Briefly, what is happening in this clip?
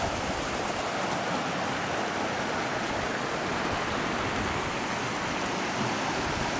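Stream water rushing over rocks in small rapids, a steady loud rush, with wind rumbling on the microphone.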